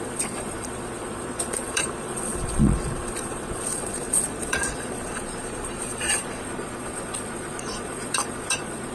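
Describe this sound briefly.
Metal fork clicking and scraping against a ceramic bowl and plate in scattered clinks.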